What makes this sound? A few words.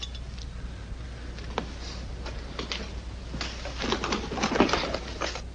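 clicks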